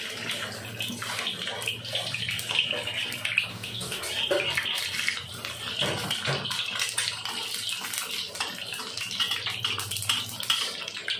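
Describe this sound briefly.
An egg frying in hot oil in a wok, with a steady dense sizzle and crackle throughout.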